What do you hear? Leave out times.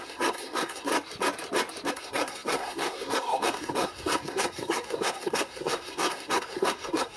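Beekeeper's smoker bellows pumped fast and steadily, a rasping puff of air on each stroke, blowing air into hot coals to drive the heat deeper.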